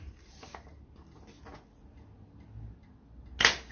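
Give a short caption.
A handheld stapler clacking.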